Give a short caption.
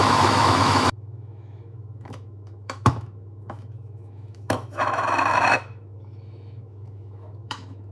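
Kenwood mini chopper's motor whirring steadily as it blends a thick sauce.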